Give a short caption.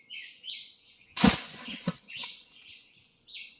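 Songbirds chirping over and over.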